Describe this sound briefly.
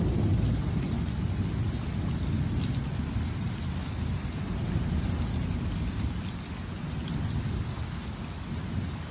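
Rain falling steadily with thunder rumbling low.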